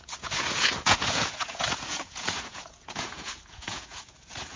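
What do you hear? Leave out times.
Snowshoe footsteps crunching through snow.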